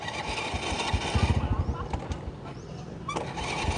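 Small motorbike engine running at low revs with a steady low putter, coming in about a second in and growing louder near the end.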